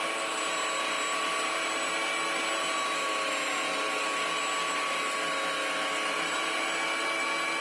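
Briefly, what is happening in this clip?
Bosch electric meat grinder running steadily under load, its motor whining at an even pitch as tomatoes are pushed through the mincing screw and out through the plate.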